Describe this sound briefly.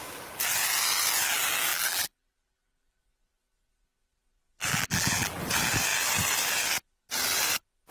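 Aerosol spray-paint can hissing in on-and-off bursts as a signature is sprayed, each burst starting and stopping sharply.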